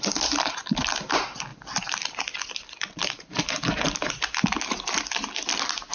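Knife slitting a plastic poly mailer bag, the plastic crinkling and crackling as it is cut and pulled apart, with a short lull about halfway through.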